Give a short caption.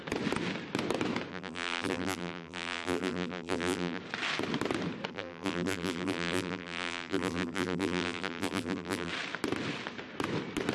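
Fireworks display: a rapid, continuous run of bangs and crackles from aerial shells bursting overhead.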